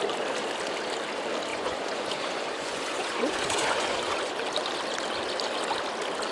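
Shallow mountain stream running steadily over a pebble and gravel bed, a constant rushing and trickling of water.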